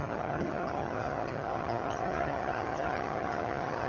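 Basketball being dribbled on the hardwood court, a few low bounces, under the steady noise of the arena crowd.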